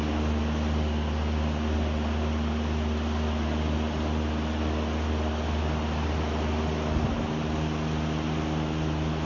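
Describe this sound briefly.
A powerful fan or wind machine runs steadily, blowing hard on an open umbrella.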